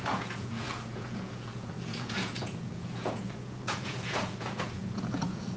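A Polaroid Land Camera 100 being set down and adjusted on a camera shelf: a scattered series of light clicks and knocks, over a steady low hum.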